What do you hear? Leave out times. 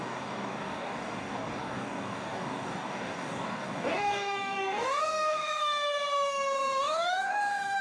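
A fire engine's diesel engine running as the truck pulls out.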